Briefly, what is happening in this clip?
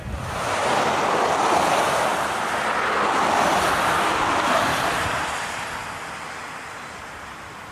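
A vehicle passing by on the street.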